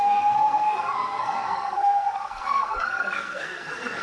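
A person's voice imitating a dolphin: one long, high, wavering squeal held on a single note that sags slightly, then slides up higher about three seconds in.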